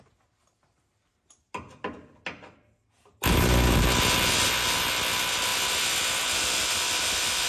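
Pneumatic air hammer with a chisel bit running in one continuous burst of about five seconds, starting abruptly after a few light metal knocks, working to punch parts out under a truck's front axle.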